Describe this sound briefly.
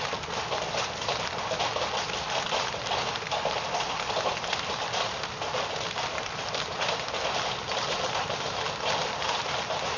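Heavy rain mixed with small hailstones pelting an asphalt driveway and garden: a dense, steady rush of rain peppered with many fine ticks from hail strikes.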